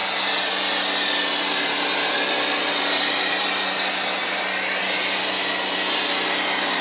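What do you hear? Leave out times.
Bosch UniversalAquatak 125 pressure washer (125 bar, 1500 W) running under load, its motor and pump humming steadily, with the hiss of a foam cannon jetting thick foam onto a car.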